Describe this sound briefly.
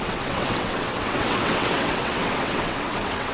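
Steady rushing noise of wind and water, with wind buffeting the microphone over the sound of water moving at the shore or hull.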